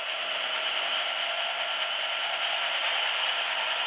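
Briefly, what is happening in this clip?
Hanta Duster 300 rug-dusting machine running with a rug turning on its drum.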